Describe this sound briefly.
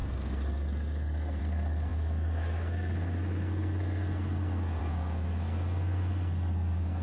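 Leopard 1 tank's V10 multi-fuel diesel engine running.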